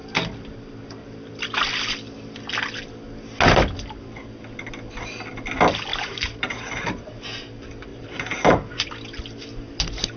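PVC pipe support poles of a boat's solar-panel canopy knocking and rattling in their fittings as a pole is shaken by hand. There are two loud knocks and several shorter rustling, scraping bursts, over a steady hum.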